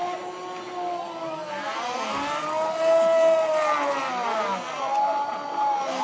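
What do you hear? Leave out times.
Stepper motors of a Zen Toolworks CNC router whining as the machine drives a pen around a spiral path.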